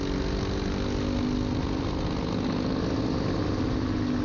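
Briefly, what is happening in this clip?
Single-cylinder Briggs & Stratton LO206 four-stroke kart engine running hard at racing speed, its pitch dropping and climbing again several times as the kart slows for corners and accelerates out.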